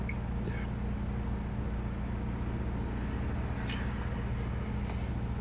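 Steady low engine and road hum inside a moving car's cabin.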